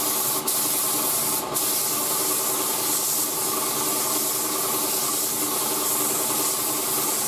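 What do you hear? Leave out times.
Spray gun spraying the pearl mid-coat of a tri-coat pearl white: a steady, loud hiss of atomizing air with a steady hum beneath.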